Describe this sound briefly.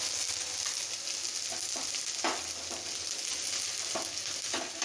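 Chopped onion sizzling in hot oil with cumin seeds and dried red chilli in a steel kadhai.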